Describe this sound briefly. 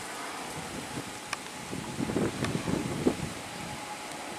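ATR 72-600 twin-turboprop airliner flying low overhead on landing approach: a steady propeller drone with a high tone that drops a little in pitch as the aircraft passes and moves away. Louder rough rushing swells come and go through it.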